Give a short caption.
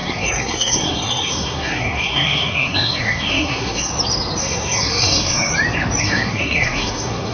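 Many small birds chirping continuously in short, downward-sliding calls over a steady low background noise.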